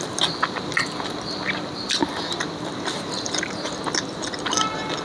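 Scattered light clicks and small scrapes of eating close to the microphone: food being handled and chewed.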